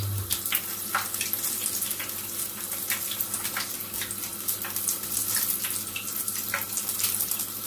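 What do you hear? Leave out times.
Battered apple rings deep-frying in a pan of hot oil: a steady sizzle with many small crackles and pops.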